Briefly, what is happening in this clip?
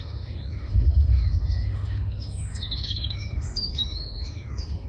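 Several small songbirds singing and chirping in quick, overlapping phrases.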